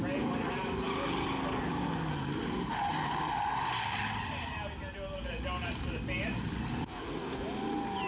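Street stock race cars' engines running and revving as they circle a short oval track, the pitch rising and falling as drivers get on and off the throttle, with a louder stretch a few seconds in.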